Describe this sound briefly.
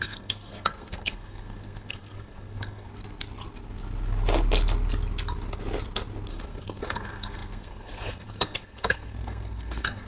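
Metal forks and spoons clinking and scraping against ceramic bowls of soupy noodles, with many scattered sharp clinks.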